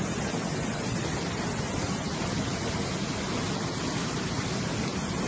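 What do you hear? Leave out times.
Muddy floodwater pouring down a waterfall and rushing through the river channel, a steady, unbroken rushing noise.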